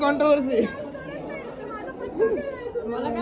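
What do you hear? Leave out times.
Several people talking over one another in a lively group chatter.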